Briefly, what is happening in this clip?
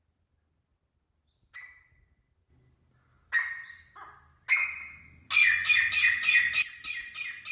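Caged grey francolin calling: a few single sharp notes.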